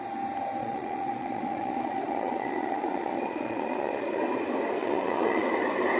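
PKP Intercity electric multiple unit moving along the platform track, its wheel-and-rail running noise growing steadily louder, with a faint steady whine that fades about halfway and a higher whine rising in strength near the end.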